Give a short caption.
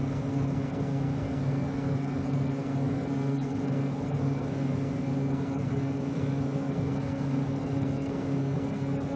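Light single-engine propeller airplane in flight, heard from inside the cabin: the engine and propeller make a loud, steady drone that stays even throughout.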